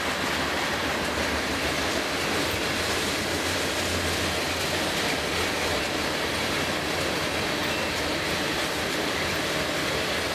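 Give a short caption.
A freight train's cars rolling past, a steady, unbroken noise of wheels on rail with some clickety-clack.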